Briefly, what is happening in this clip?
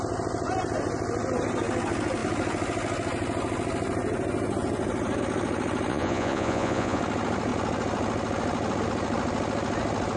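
An engine idling steadily, with an even, fast pulse.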